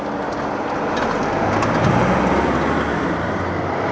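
Cars driving over a railway level crossing once the barriers are up: engine and tyre noise that builds about halfway through as a 4x4 comes across, with a few sharp clicks and a bird calling.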